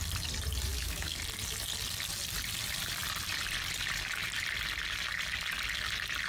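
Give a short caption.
Bay leaves sizzling in hot mustard oil in a kadhai: a steady crackle of many tiny pops.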